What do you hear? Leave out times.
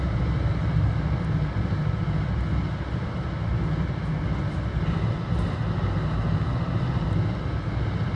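Steady low rumble inside a moving Bombardier BTC-1B commuter rail coach, from the wheels on the track and the car body, with a faint steady hum above it.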